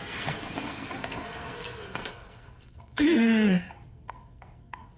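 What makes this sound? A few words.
voice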